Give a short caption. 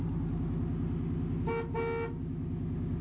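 1991 Chevrolet Silverado's 350 (5.7 L) V8 idling steadily just after a cold start, heard from inside the cab.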